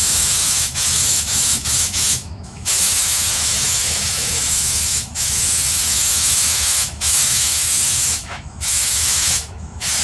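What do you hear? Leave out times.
Compressed-air gravity-feed paint spray gun hissing in bursts as the trigger is pulled and released.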